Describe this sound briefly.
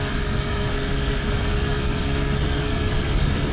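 BMW R1150GS Adventure's flat-twin boxer engine running at road speed under a steady rush of wind.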